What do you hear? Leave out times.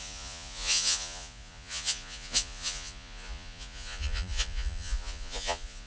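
Chopsticks clicking and clattering against a small metal cup and a wooden slatted table as they are picked up and stirred.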